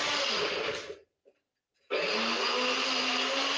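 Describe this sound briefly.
Nutribullet high-speed blender grinding oat cakes and nuts down to a powder.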